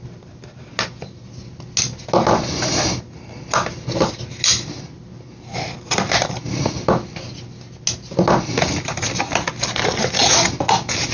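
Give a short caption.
A small cardboard knife box being opened and its packaging handled: scattered sharp taps and clicks of cardboard flaps.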